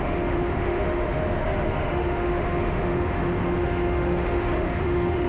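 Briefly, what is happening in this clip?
Interior running noise of a JR 415-series electric train at speed in a tunnel: a steady, loud rumble of wheels and running gear.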